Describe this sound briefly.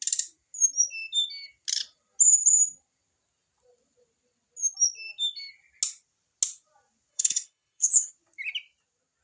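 Brown-chested jungle flycatcher calling.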